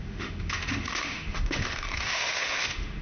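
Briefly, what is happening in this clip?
Many metal coins sliding and jingling in a black plastic vending-machine coin tray, with short plastic clicks and knocks as trays are pulled out and handled.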